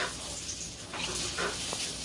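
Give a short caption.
A baby makes a few short, scattered vocal sounds while eating.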